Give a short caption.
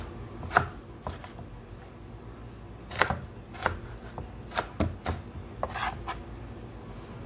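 Kitchen knife chopping tomatoes on a wooden cutting board: irregular sharp knocks of the blade striking the board, some in quick pairs and short flurries, with pauses between.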